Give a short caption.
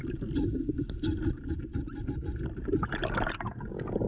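Underwater rumble of water moving against a camera housing, dense and steady for most of the stretch.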